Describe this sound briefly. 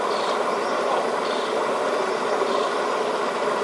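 Speedboat outboard motor idling, a steady even running.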